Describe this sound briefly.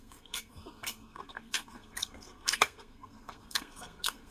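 A person eating yam fufu with egusi soup by hand: chewing with short mouth smacks and clicks at an uneven pace.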